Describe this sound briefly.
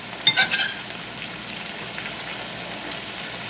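Catfish fillets frying in butter in a pan, a steady sizzling hiss. A few sharp ringing clinks of metal tongs against a ceramic bowl as the asparagus is tossed.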